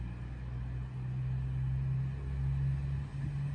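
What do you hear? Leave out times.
East Midlands Railway Class 222 Meridian diesel multiple unit.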